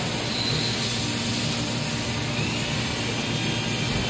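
Steady drone of running factory machinery, a constant whirring noise with a low hum under it, unchanging throughout.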